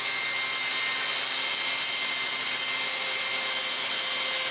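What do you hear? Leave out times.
Electric chainsaw mill with a 3/8-inch ripping chain running under automatic feed, ripping steadily along an oak log. A steady, high-pitched whine sits over the chain's cutting noise throughout.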